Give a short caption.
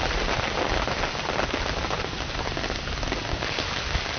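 Heavy rain falling steadily on forest foliage, a dense, even patter of countless drops.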